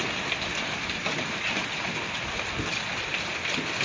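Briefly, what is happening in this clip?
Hail falling, a steady dense patter of many small ticks on the ground and nearby surfaces.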